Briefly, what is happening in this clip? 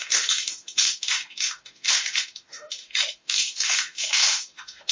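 Crinkly plastic wrapper around a dishwasher tablet, crackling in quick irregular bursts as it is torn open and unwrapped by hand.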